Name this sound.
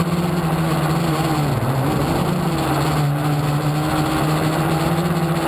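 model motor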